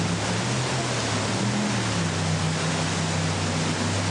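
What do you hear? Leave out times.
Steady rush of whitewater rapids, with a jet boat's engine droning low beneath it, its pitch rising and falling as the boat works the waves.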